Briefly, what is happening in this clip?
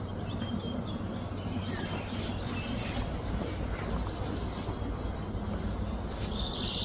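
Birds calling over a steady outdoor background hiss.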